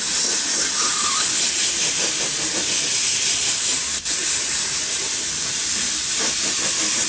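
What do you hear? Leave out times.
Compressed-air gravity-feed spray gun spraying DAP Weldwood contact adhesive.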